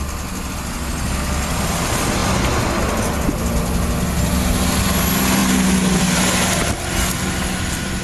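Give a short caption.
Vogtlandbahn diesel railcar approaching on the tram-train tracks over a steady low rumble.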